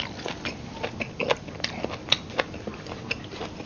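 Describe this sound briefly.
A person chewing and biting close to the microphone on grilled Filipino street food (ihaw-ihaw skewers).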